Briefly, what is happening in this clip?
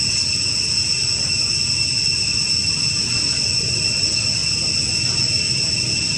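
Continuous high-pitched drone of insects in the tree canopy, one unchanging buzz, over a low steady rumble.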